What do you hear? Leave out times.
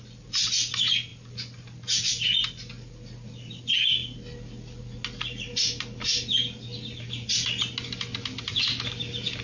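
Typing on an IBM Model M2 buckling-spring keyboard: bursts of sharp, clicky keystrokes, sometimes single keys and sometimes quick runs, with short pauses between, over a steady low hum.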